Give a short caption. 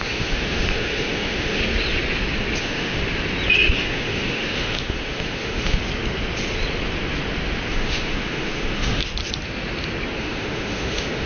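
Outdoor park ambience.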